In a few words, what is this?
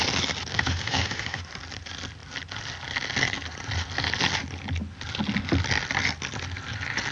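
sound effect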